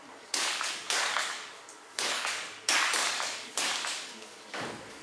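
.22 free pistols firing in an indoor range hall: six sharp shots spread over about four and a half seconds, each trailing off in a short echo.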